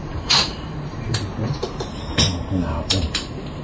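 Mahjong tiles clacking as players handle and set them down on the table: five or six sharp clicks at uneven spacing, the loudest about half a second in.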